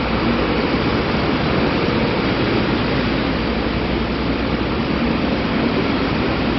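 Steady city traffic noise from vehicles passing on a multi-lane road, a constant rush with a low rumble that eases about one and a half seconds in.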